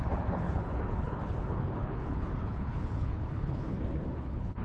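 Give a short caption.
Steady low outdoor rumble without speech.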